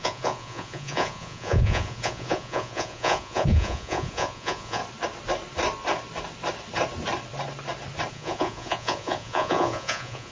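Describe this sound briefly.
Small clicks, taps and scrapes of metal parts as the hold-down foot of a scroll saw is fitted and set in place by hand with a screwdriver, the saw switched off.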